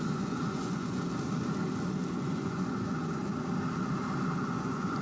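A motor running steadily: a continuous, even drone with no change in speed.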